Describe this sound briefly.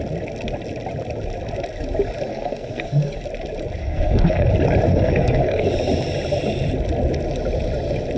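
Scuba divers breathing through their regulators underwater, heard through the camera's housing.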